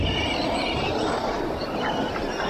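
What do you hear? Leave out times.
Electric radio-controlled car being driven: its brushless motor whines, rising and falling in pitch as the throttle is worked, over a steady rushing noise.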